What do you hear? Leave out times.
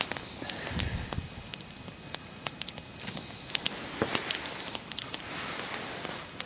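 Irregular crackling and snapping: many sharp, uneven clicks over a faint hiss.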